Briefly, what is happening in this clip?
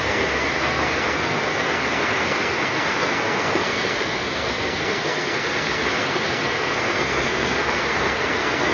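Small waterfall pouring down a rock face into a pool: a steady rush of falling water.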